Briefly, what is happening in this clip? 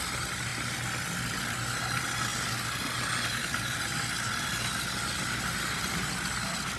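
Battery-powered TOMY James toy engine's motor and gears whirring steadily, with a few clicks.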